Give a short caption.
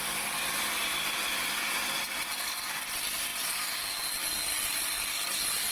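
Wood lathe running while a hand-held turning tool cuts a wooden spindle blank, taking it from square to round: a steady rushing of the tool cutting wood.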